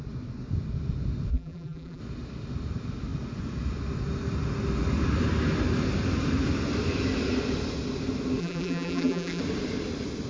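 Locomotive-hauled passenger train running past along the platform: a steady rumble of wheels on rails that grows louder about four seconds in as the locomotive draws alongside, with a steady hum under it, then the coaches rolling by.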